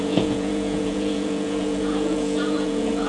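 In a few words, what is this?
espresso machine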